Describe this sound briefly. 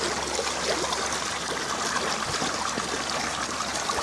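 Flood water sloshing and swishing around the legs of a person wading in waders.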